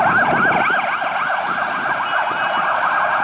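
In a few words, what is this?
siren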